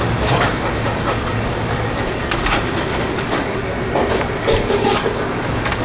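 Restaurant ambience: a steady background hum with a handful of sharp, scattered clicks and knocks, like utensils or metal tools on hard surfaces.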